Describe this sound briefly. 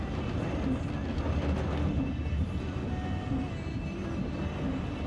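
Steady noise inside a moving car in heavy rain: a low rumble of tyres on the wet road with rain hitting the car.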